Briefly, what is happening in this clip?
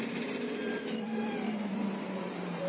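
Inside an Irisbus Agora L articulated CNG bus under way.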